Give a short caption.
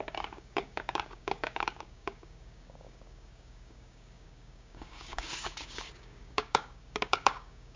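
Long fingernails tapping and scratching on a paperboard product box in a run of sharp, quick taps.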